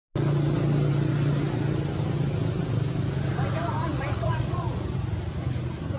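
A steady low motor hum, with faint wavering voices about halfway through. The sound drops out completely for a split second at the very start.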